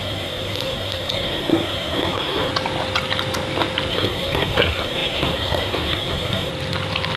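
Chewing of raw shrimp cured in fish sauce, with many small clicking mouth sounds throughout and louder bites near the end as a fresh leafy green is bitten into.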